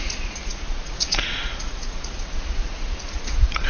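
Computer keyboard being typed on: a short phrase entered as a run of separate light key clicks.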